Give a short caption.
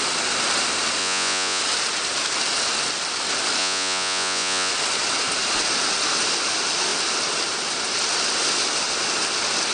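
Heavy rain falling, a steady dense hiss that doesn't let up.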